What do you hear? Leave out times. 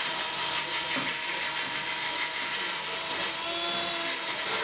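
Small cordless rotary tool spinning a wire cup brush against the sheet-metal engine bay, scrubbing seam sealer out of the seams and holes: a steady high motor whine over a grinding hiss.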